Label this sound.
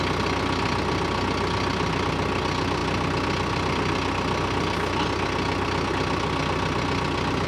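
tractor engine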